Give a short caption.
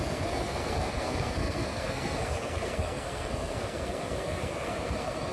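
Ocean surf washing steadily onto a sandy beach, with a constant low rumble beneath it.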